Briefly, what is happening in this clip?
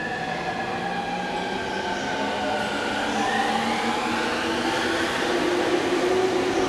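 E257 series electric train pulling away from the platform: its inverter-driven traction motors whine in several tones that rise in pitch as it accelerates, growing louder as the cars pass.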